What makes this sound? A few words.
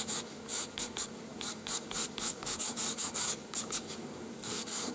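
pastel pencil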